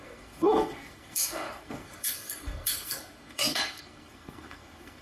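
Knife and fork clinking and scraping against a dinner plate, four short strokes about a second apart.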